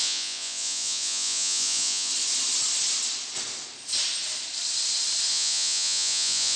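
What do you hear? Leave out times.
Automatic chain-link fence weaving machine running.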